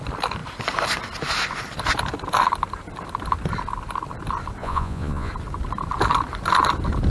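A stroller rolling and footsteps on the planks of a wooden boardwalk: irregular knocks and clatter over a low rumble that grows after a few seconds.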